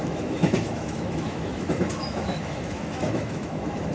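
JR 221 series electric train running at speed, heard from inside the front car: a steady rumble of wheels on rail, with a few sharp clacks as the wheels pass rail joints.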